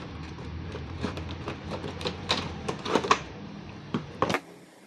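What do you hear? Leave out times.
Irregular sharp plastic clicks and taps from handling the casing of a Brother MFC-J3530DW printer and a screwdriver working the screws of its plastic housing.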